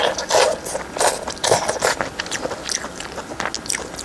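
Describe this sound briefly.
Close-miked eating sounds.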